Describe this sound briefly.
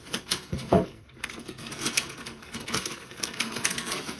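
Tissue and wrapping paper rustling and crinkling as it is handled and folded back by hand.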